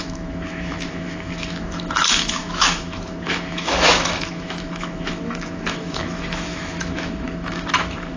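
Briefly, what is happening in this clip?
A person biting into a burrito and chewing close to the microphone.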